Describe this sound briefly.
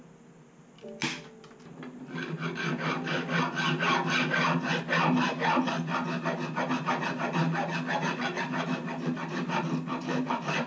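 A flat fret-leveling bar rasping back and forth along a guitar neck's stainless steel frets. It starts after a couple of knocks, runs as a steady gritty rasp.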